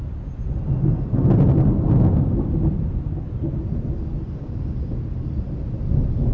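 Thunder rolling: a deep, steady rumble that swells with a crackle about one and a half seconds in, then eases back.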